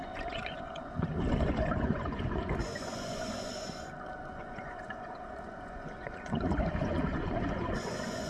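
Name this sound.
scuba regulator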